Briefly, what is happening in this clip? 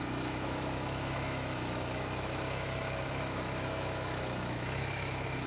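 ATV engine running steadily under way on a sandy trail.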